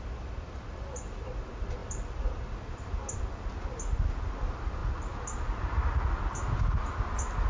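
A small bird chirping repeatedly: short, high chirps at uneven intervals, one every half second to a second. Under them runs a low rumble that grows louder toward the end.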